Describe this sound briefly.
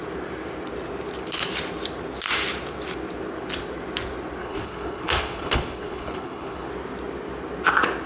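Slime squished, pulled and dropped by hand into a tub of mixed slime: sticky, wet squelches and pops that come in scattered bursts with short quiet gaps between them.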